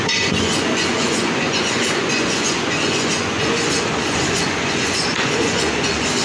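Steady low background noise, with two sharp knocks of a butcher's blade against a wooden chopping block, one just after the start and one about five seconds in.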